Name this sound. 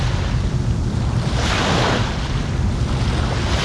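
waves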